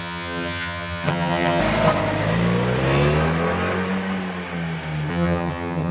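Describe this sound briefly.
Exhaust note of a Fiat Panda 4x4 Cross's 0.9 TwinAir turbo two-cylinder engine, heard at the tailpipe, running with the revs rising and falling repeatedly, with a few sharp clicks.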